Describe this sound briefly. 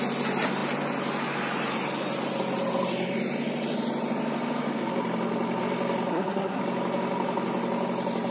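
JCB backhoe loader's diesel engine running steadily while working. Its pitch shifts slightly up and down a few times as the load and throttle change.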